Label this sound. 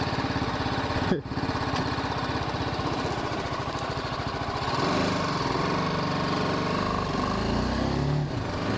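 motorcycle engine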